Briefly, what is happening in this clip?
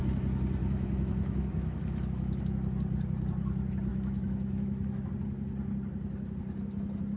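Engine of a Bombardier half-track truck running steadily under light load as it tows two loaded firewood trailers slowly past.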